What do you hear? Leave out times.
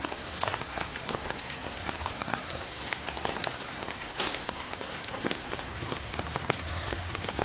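Steady rain falling.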